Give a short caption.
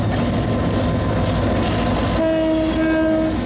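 Air horn of the GT22 diesel lead locomotive.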